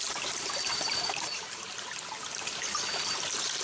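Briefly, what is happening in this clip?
Shallow stream trickling over rocks, with splashing as a sheet of bark is rinsed in the water and a clay pot is dipped in and filled.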